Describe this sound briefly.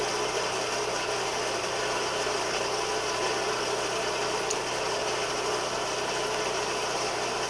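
Coal forge's blower running steadily.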